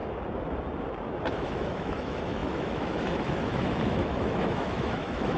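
Wind rushing over the microphone during a fast sandboard descent of a dune, a steady loud roar of noise with a single click about a second in.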